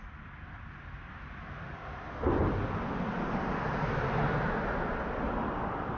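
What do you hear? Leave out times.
A vehicle crossing a bridge.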